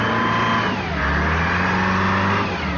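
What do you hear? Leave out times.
Diesel engine of a 1985 Gradall telescopic material handler running loudly.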